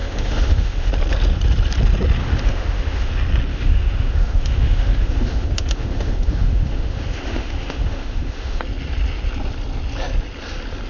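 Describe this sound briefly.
Mountain bike descending a dry, rocky dirt trail: the frame and drivetrain rattle and knock over bumps and the tyres crunch on loose ground.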